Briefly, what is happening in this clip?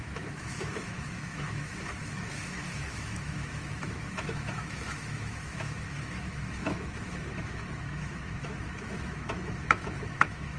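Cabbage, egg and glass noodles sizzling in a frying pan as they are stir-fried and tossed with a slotted spatula, with a steady low hum underneath. A few sharp knocks of the spatula against the pan.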